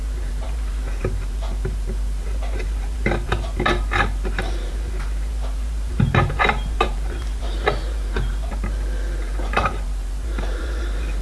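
Small metal clicks and taps as little steel bolts and rods are fitted by hand into model locomotive frames, coming in two short clusters and a few single clicks over a faint steady hum.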